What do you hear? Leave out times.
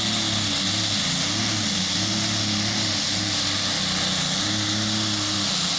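A modified pulling tractor's engine runs wide open under load, its pitch wavering up and down.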